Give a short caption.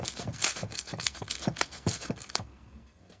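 Hands squeezing and stretching slime, with close, dense crackling and popping.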